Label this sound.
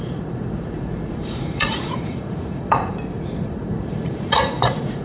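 kitchen utensils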